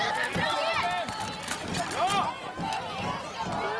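Several high-pitched voices shouting and calling out over one another, as from spectators and players at a football match, with an uneven low noise underneath.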